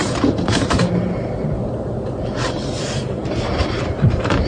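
Sheets of heavy coloring-book paper being handled and lifted: soft rustles and a few light taps, the loudest within the first second, with a couple of fainter rustles about halfway through.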